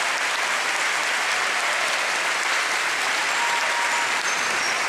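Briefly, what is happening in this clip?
Audience applauding.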